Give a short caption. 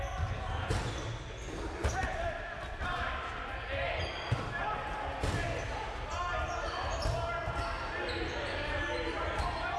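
Rubber dodgeballs repeatedly smacking and bouncing on a wooden gym floor and against players, many irregular impacts, mixed with players calling and shouting to each other, echoing in a large gym.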